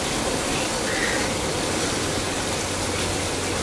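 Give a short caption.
A steady rushing noise for most of the first two-thirds, cut off suddenly.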